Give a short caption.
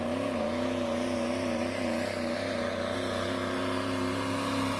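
Modified diesel Chevrolet pickup pulling a truck-pull sled, its engine held at high revs under full load with the pitch wavering as it claws down the track.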